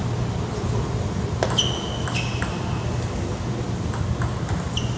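Table tennis ball clicking off paddles and the table in a short rally: a string of sharp ticks starting almost one and a half seconds in, some with a brief high ping, ending about four and a half seconds in.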